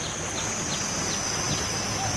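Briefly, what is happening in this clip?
Outdoor nature ambience: a steady high insect drone with rapid ticking chirps, and a few short bird calls spread through.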